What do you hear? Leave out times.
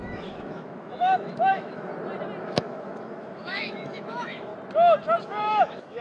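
Footballs struck and caught in goalkeeper training: several sharp thuds of shots and saves.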